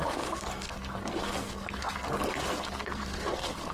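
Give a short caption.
Canoe paddle dipping and pulling through the river water, with water trickling and gurgling along the hull in irregular splashy bursts.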